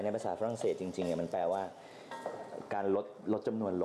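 A wooden spatula stirring chopped vegetables and herbs in a stainless steel pot of reducing sauce base, under a man's talking.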